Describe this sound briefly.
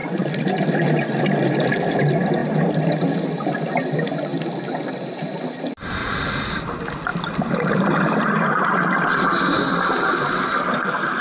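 Scuba diving sound recorded underwater.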